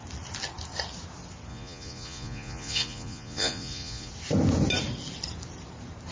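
A metal fork cutting into a soft baked pear pudding and clinking on a ceramic plate: faint taps, one sharp clink about three and a half seconds in, and a short scuff a second later.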